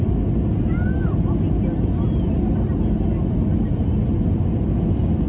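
Steady, loud low rush of jet engine and airflow noise heard inside an airliner's cabin at a window seat beside the engine, during the low-altitude final approach to landing.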